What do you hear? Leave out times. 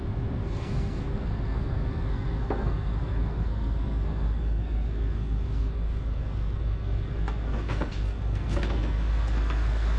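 Regional train's steady low rumble with a faint continuous hum.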